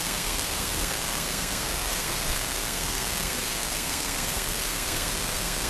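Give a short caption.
Steady hiss of recording noise, strongest in the high frequencies, with a faint low hum and a few faint short clicks.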